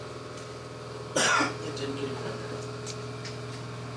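A single short cough, about one and a half seconds in, over a steady low hum.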